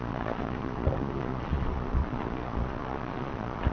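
Wind buffeting the camera microphone outdoors: a steady rough rush with low rumbling gusts.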